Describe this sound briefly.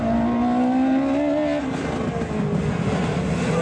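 Race-prepared Volkswagen Golf Mk1 engine revving hard through a cone slalom, its pitch climbing and dropping again and again as the driver lifts off and shifts gear. The sound breaks off abruptly a couple of times where the picture cuts.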